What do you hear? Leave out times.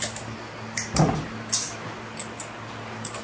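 Scattered small clicks and clinks of metal engine parts and hand tools being handled, over a steady low hum.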